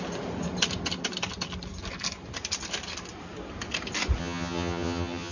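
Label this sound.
seasoning sachet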